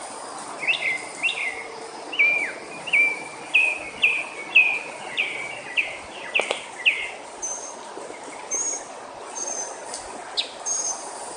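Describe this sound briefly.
Bird chirping.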